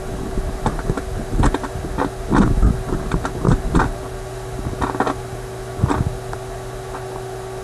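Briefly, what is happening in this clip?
Philips 922 vacuum tube radio running: a steady hum and a mid-pitched tone from the set.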